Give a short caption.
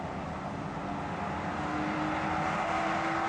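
Toyota Camry drag car's engine pulling down the strip.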